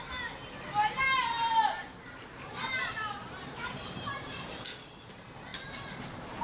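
Children's high-pitched voices calling and chattering in a small room, with a couple of sharp clicks about four and a half and five and a half seconds in.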